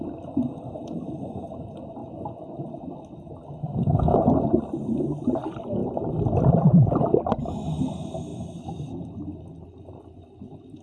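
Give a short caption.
Underwater recording of scuba divers breathing through regulators.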